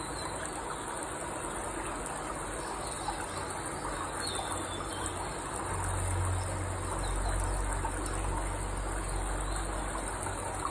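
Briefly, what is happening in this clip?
Steady high trill of insects.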